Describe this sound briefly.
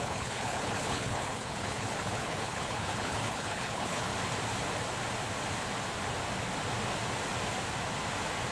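River water pouring over a low weir and rushing white through concrete blocks, a loud, steady rush of water.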